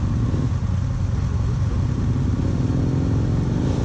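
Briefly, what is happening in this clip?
ATV engine idling steadily close by.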